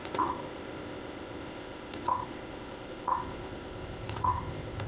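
Computer mouse buttons clicked about five times at uneven intervals, each a short, sharp click.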